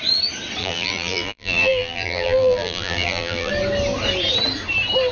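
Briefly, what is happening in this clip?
Caged songbirds keep up dense, high chirping and short whistles.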